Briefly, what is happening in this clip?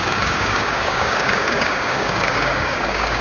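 Steady hiss of rain falling on a marquee's fabric roof.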